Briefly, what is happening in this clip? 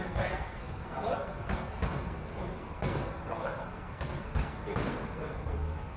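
Boxing gloves smacking against focus mitts in quick combinations, sharp slaps that come in irregular bursts of two to four hits with short gaps between.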